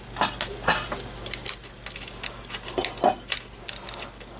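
Scattered sharp metallic clicks and clinks, about eight, the loudest about three seconds in: small metal parts and tools being handled on a tube-amp's steel chassis.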